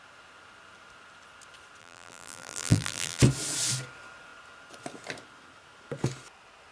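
Tissue paper rustling with two soft thumps about two and a half seconds in as a camera body is set down on it, then a few light taps and a knock from a cardboard box being picked up and handled.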